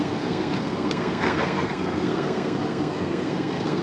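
Steady rush of fountain jets splashing into an ornamental pond: an even water noise with no distinct events.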